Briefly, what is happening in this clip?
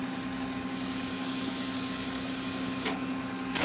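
Flatbed tow truck's engine idling steadily.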